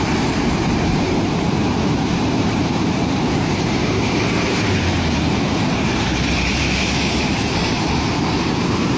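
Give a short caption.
Steady rush of muddy floodwater surging down a dry riverbed as the river's flood front arrives.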